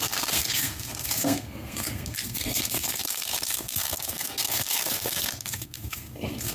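Foil trading-card pack wrapper crinkling and being torn open by hand, an irregular crackle that is louder in the first half.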